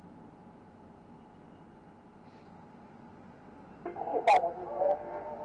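Steady hum inside a tower crane cab, then about four seconds in a short two-way radio transmission of about a second and a half, with a sharp click in it: the ground crew calling the operator.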